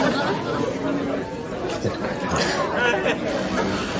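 Background chatter of many overlapping voices in a large room, none of them clear enough to make out.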